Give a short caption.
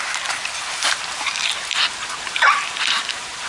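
Water buffalo calf sniffing and blowing air into the microphone at close range.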